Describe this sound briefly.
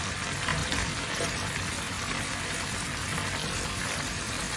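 Pork chops sizzling steadily in a bubbling honey glaze in a frying pan, with a few faint clicks.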